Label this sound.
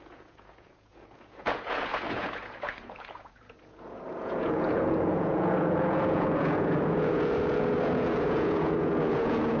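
aircraft engine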